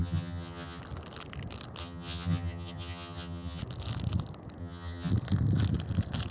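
Close crackling and rustling on the phone's microphone, with a few low buffets, as the phone is handled while walking.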